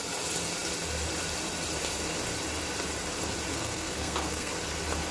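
Chopped onions sizzling steadily in hot oil in an open pressure cooker, with heavy rain falling outside.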